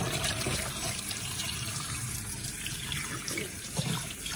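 Kitchen tap running into a sink, water splashing over raw chicken wings as they are rinsed, with a sharp knock at the start.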